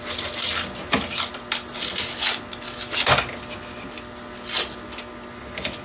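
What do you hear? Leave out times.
Masking tape being pulled off its roll and wrapped around a fishing rod blank, giving irregular crackling rips and small clicks as tape bushings for a reel seat are built up.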